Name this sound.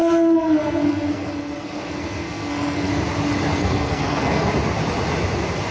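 passenger train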